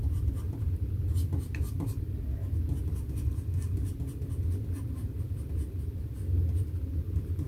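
HB graphite pencil scratching across sketchbook paper in quick, short, repeated hatch strokes, the side of the lead laid against the page to make dark marks.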